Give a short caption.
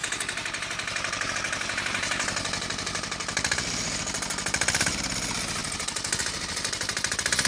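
Yanmar single-cylinder air-cooled diesel engine on a go-kart. A few clicks and a low steady hum come first.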